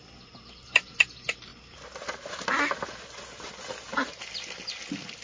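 A flock of white domestic ducks quacking in many short calls from about one and a half seconds in, as grain is poured for them. A little earlier, about half a second in, three sharp clicks, the loudest sounds.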